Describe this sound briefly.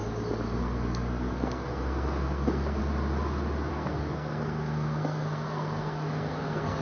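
A motor vehicle engine running with a steady low hum.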